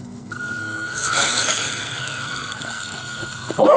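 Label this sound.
dog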